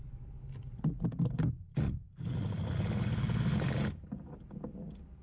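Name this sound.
impact driver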